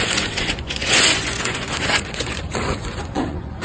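Wrapping crinkling and tearing as an item is unwrapped by hand, loudest about a second in.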